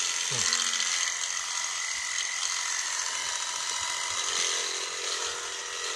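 Electric sheep-shearing handpiece running with a steady high buzz as it cuts through fleece. About half a second in there is one short falling vocal sound.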